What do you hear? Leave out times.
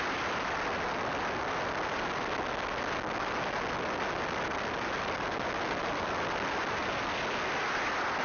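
A few knocks and clicks.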